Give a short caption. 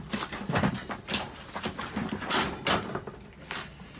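Irregular clicks, knocks and rustling from wire dog crates being handled over a plastic tarp floor.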